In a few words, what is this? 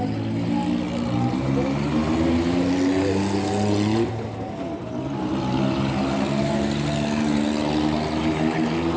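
car engine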